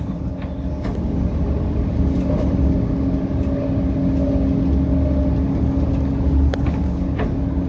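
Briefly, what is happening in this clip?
Southeastern electric passenger train running at speed, heard from inside the carriage as a steady low rumble of wheels on track.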